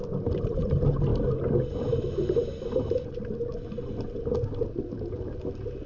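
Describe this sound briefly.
Underwater sound of a diver's breathing.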